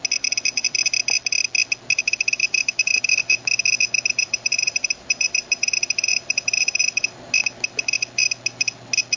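Gamma-Scout Geiger counter ticking rapidly and irregularly, a dense stream of short high-pitched beeps, as it is held close to a pile of uranocircite and autunite: a high radiation count rate from the uranium minerals.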